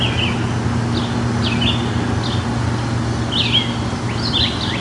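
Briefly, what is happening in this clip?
Small songbirds chirping, many short high notes in quick runs throughout, over a steady low hum and a constant background rumble.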